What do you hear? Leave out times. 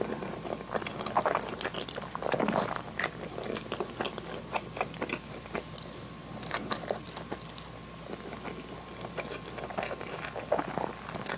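Close-miked chewing and wet mouth smacks of a person eating a mouthful of sauce-covered hamburg steak and white rice, with irregular sharp clicks and smacks.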